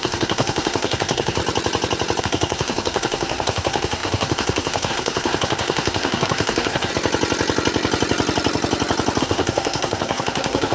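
Horizontal single-cylinder diesel engine driving an irrigation water pump, running steadily with a rapid, even firing beat, with water gushing from the pump outlet into a tank.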